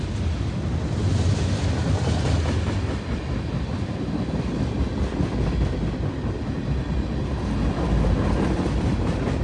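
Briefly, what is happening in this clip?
Mixed freight train of boxcars and tank cars rolling past, a steady rumble with the wheels clacking over the rail joints.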